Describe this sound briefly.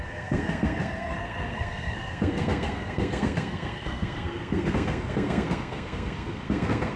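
A JR West commuter electric train pulling away past the platform and accelerating, with a whine that slowly rises in pitch.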